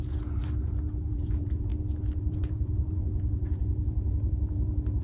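Thin Bible pages rustling and being leafed through in short, faint bursts, over a steady low hum.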